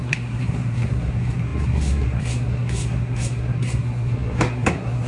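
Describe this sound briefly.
A loud, steady low machine hum in a shawarma kitchen, with frequent sharp clicks and taps of a knife, tongs and flatbread against a steel tray around a vertical shawarma spit.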